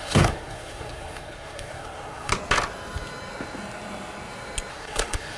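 A few light clicks and taps of small hand tools being handled on a workbench: the clamp and spudgers just taken off a repaired GPU connector. The clicks come singly, the loudest about half a second in, with a pair near the middle and a few more near the end.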